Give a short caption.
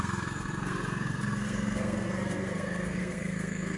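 Small engine of a children's quad bike running steadily as the ATV is ridden.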